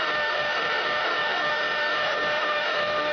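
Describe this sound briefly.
CNC router spindle running steadily with a high whine, its bit carving a wooden workpiece held in the rotary-axis chuck.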